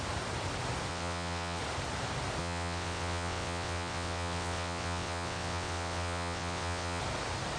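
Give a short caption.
Waterfall pouring over a rock ledge into a rocky stream, with water rushing between boulders below: a steady, unchanging rush of falling water.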